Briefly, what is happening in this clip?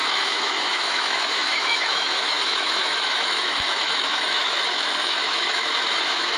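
Helicopter running: steady turbine whine tones over rotor noise.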